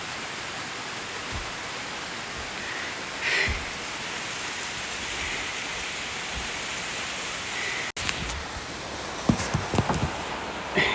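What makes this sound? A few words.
breathing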